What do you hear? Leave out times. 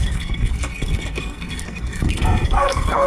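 Engine oil trickling and dripping, with scattered small clicks.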